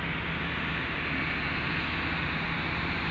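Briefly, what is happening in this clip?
A machine running steadily: a constant low hum under an even hiss.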